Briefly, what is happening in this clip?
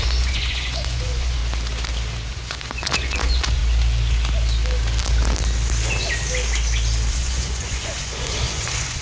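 Small forest stream running steadily, with birds chirping now and then.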